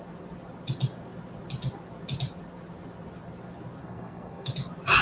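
Computer mouse buttons clicking: a few short, sharp clicks spread over several seconds, several of them in quick pairs, as colours are picked in an on-screen colour picker.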